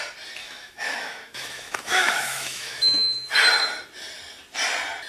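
A woman breathing hard during a fast bodyweight exercise set, a forceful breath about once a second. A single thud comes about one and a half seconds in.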